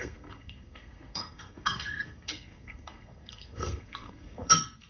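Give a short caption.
Spoons and chopsticks clinking and tapping against ceramic bowls and a metal tray table during a meal, in scattered, irregular light clicks.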